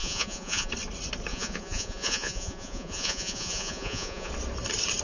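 Sheet of paper being folded by hand into an origami flapping bird, crinkling faintly with scattered small crackles as a point is lifted and reverse-folded.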